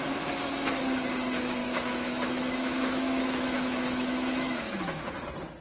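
Paderno 1500 W power blender blending a mango smoothie: the motor whine rises to speed, runs steadily with a dense whirr, then winds down in pitch about four and a half seconds in and stops about a second later.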